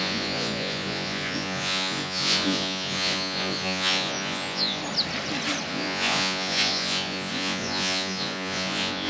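Small birds chirping now and then over a steady outdoor hiss, with faint rustles and clicks.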